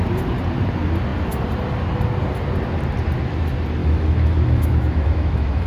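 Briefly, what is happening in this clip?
Cars running and driving out of a car wash lane, a steady low rumble of engines and tyres.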